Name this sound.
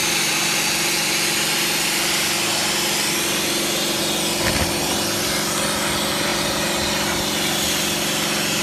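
pressure washer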